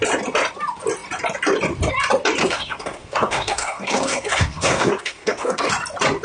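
Hailstorm: a dense, irregular clatter of hailstones striking a car's body and the ground, many small hard ticks a second with no let-up.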